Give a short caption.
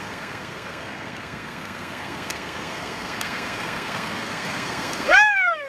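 Sea surf breaking on a beach: a steady rushing noise of waves, with a few sharp clicks and knocks.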